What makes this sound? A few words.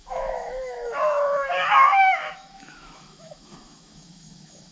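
beagle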